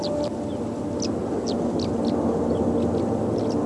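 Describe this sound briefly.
Small birds chirping in short, high notes over the low, steady drone of distant EMD diesel locomotives, which grows a little louder.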